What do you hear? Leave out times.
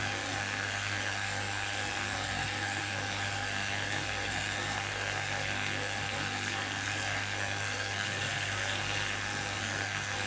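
Small electric diaphragm water pump running.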